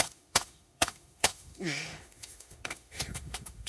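Four sharp taps about half a second apart, followed by a brief vocal sound and the low rumble of the camera being moved around.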